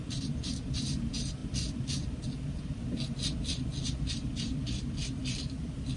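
Kampfe Bros "SCS" lather-catcher safety razor with a GEM PTFE single-edge blade scraping through lathered stubble on the neck. The strokes are faint, quick and short, about three or four a second, with a brief pause about two and a half seconds in.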